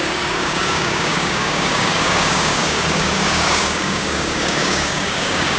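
Street traffic with a motor vehicle's engine running close by, steady and loudest through the middle.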